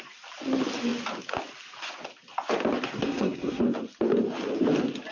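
Cloth rubbing across a chalkboard as it is wiped clean, with knocks and clatter mixed in.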